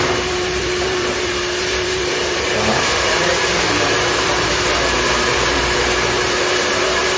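Steady rushing, blowing-air background noise of a working barbershop, with a faint steady hum that fades out near the end.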